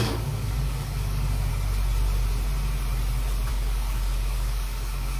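A steady low motor drone. A short scrubbing stroke on the wet tabletop is heard right at the start.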